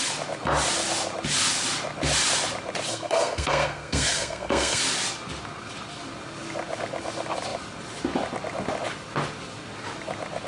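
Hands rubbing and smoothing fabric flat onto glued cardboard on a wooden tabletop: a run of brushing swishes with a few knocks in the first half, then quieter, lighter rubbing.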